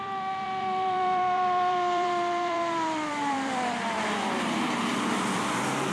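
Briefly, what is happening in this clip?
Fire truck siren sounding as the truck goes by: a steady tone that slides slowly down in pitch.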